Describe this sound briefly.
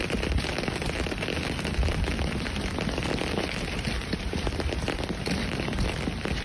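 Steady rain falling on a wet paved street, a dense patter of drops. Occasional low thumps on the microphone stand out above it.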